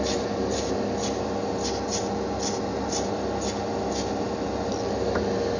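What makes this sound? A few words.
electric motor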